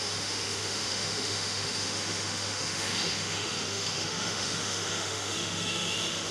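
Hot air rework station blowing steadily onto a circuit board, heating a surface-mount diode array to desolder it, with a constant low hum underneath.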